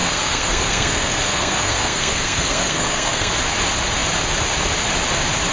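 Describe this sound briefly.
Waterfall pouring into a pool, a steady rush of falling water.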